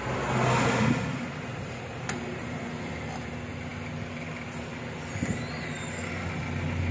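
Hanabishi microwave oven running with its cover off: the high-voltage transformer and cooling fan hum steadily, with a brief louder rush about half a second in and a single sharp click a little later. It runs under load without arcing at the home-made high-voltage socket on the magnetron.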